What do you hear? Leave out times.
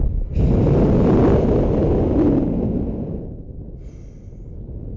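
Wind rushing over a body-worn camera's microphone as a rope jumper falls and swings on the rope.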